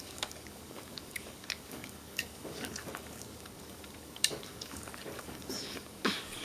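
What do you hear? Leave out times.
Biting into and chewing a cob of boiled corn, with many short, irregular wet clicks and smacks of the mouth.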